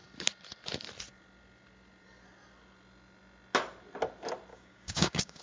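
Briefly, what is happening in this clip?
Handling noise as a plush toy and a bird figurine are bumped and scraped against gas-stove grates.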